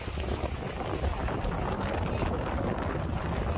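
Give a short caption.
Wind buffeting the microphone over the steady run of a speedboat's engine and rushing water as the boat speeds along.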